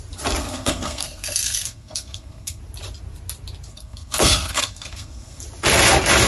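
Scattered light clicks and taps, a sharp knock about two-thirds of the way through and a short rustle near the end: handling noise around a plastic-wrapped folded canopy frame and cardboard packaging.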